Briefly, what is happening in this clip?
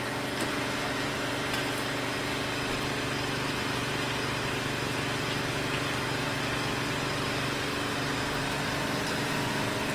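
A small engine running steadily.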